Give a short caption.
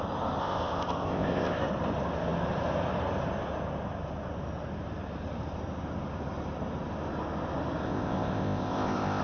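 Steady road traffic noise: vehicles passing with engine rumble and tyre noise, swelling slightly a couple of times.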